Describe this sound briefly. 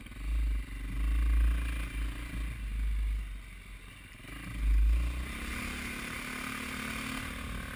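Dirt bike engine running while being ridden, revving up and down several times with the throttle, with heavy wind buffeting the helmet-camera microphone.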